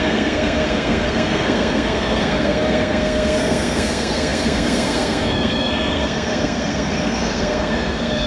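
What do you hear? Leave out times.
Train of passenger coaches rolling away over station switches, the steady rumble of the wheels slowly fading.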